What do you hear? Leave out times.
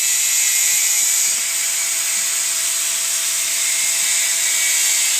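Spindle of a DMS 5-axis CNC machining center running at speed and milling a composite part: a steady whine over a hiss of cutting, its tone shifting now and then as the tool moves along the cut.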